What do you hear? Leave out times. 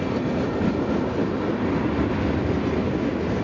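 Freight train of tank cars rolling past close by: a steady rumble and clatter of steel wheels on the rails.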